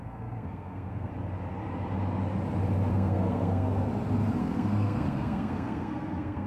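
A vehicle passing by: a low engine hum with road noise that swells to a peak about two and a half seconds in and then fades away.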